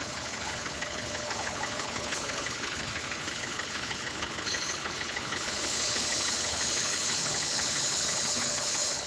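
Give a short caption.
Tractor engine idling steadily.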